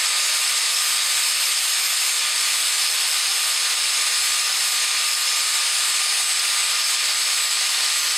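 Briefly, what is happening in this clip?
A few light handling knocks.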